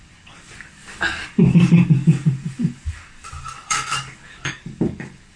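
A hand-held can opener being worked on a metal tin can, with a loud run of rapid clicking strokes about one and a half seconds in and lighter metallic clinks after it.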